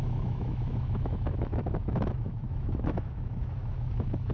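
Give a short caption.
A car's engine drones steadily at cruising speed, with road and wind noise on a camera mounted outside on the car.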